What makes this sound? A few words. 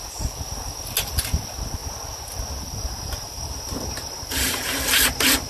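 cordless drill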